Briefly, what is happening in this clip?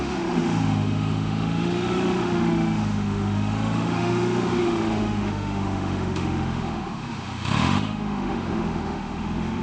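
Rock-crawler buggy's engine revving up and easing off again and again under load as it climbs a steep rock ledge.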